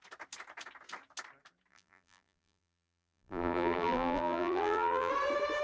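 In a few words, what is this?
applause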